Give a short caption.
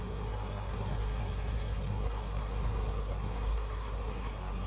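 1974 John Deere 4430's turbocharged six-cylinder diesel engine idling steadily with a low drone.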